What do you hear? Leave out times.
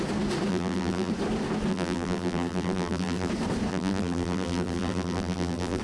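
BR Standard Class 4 steam tank locomotive 80002 and its train running, heard from a carriage window just behind the engine: a steady rumble of wheels on rail mixed with rushing air.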